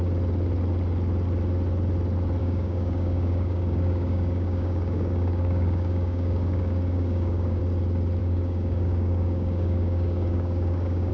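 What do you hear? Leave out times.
Robinson R22 helicopter running steadily as it hover-taxis low along a taxiway, making a loud, unchanging deep drone with a fainter steady tone above it.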